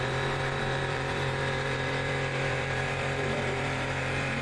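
A steady machine hum, like a motor running at a constant speed, with a strong low drone that does not change.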